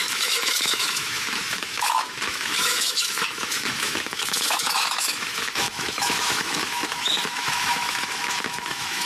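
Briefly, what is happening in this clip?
Rain pattering steadily on a tarp overhead, a dense even patter of light drops.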